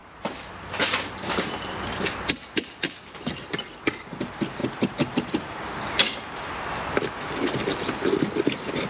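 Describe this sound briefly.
A club hammer knocks out old mortar and brick pieces from a course of brickwork, in irregular sharp strikes.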